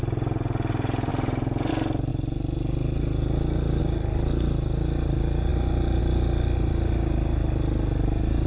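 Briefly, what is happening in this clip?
Quad bike engine running steadily as the ATV is ridden along a rough, wet dirt trail.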